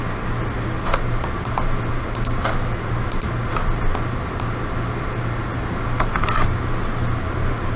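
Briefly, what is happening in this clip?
Scattered sharp clicks of a computer mouse and keyboard.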